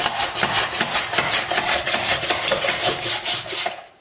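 An onion in a mandoline slicer's safety holder pushed back and forth over the blade, set for coarse slices: quick, even scraping strokes, about four or five a second, that stop just before the end.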